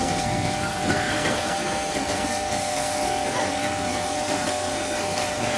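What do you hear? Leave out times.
A small electric motor-driven tool running steadily, a continuous hum over a hiss.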